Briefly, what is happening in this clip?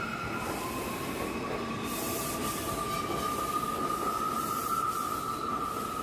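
New York City subway train moving through an underground station.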